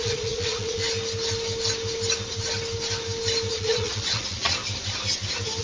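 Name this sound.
spatula scraping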